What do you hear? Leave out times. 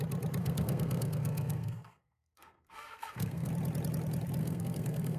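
A 1974 Kawasaki Z1B 900's air-cooled inline four-cylinder engine, run out of the frame on open header pipes. It is running loud and steady.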